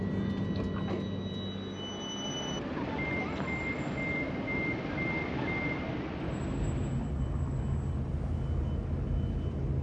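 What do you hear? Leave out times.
Edinburgh tram, a CAF Urbos 3, running on street rails.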